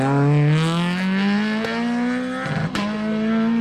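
Peugeot 208 R2 rally car's 1.6-litre four-cylinder engine accelerating hard, its note rising steadily. About three-quarters of the way through, the note breaks with a sharp click and drops to a lower pitch, then begins climbing again.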